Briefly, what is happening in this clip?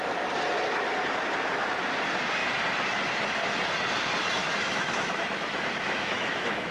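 British Rail Class 47 diesel locomotive, its Sulzer twelve-cylinder engine running, hauling a short freight train past at speed.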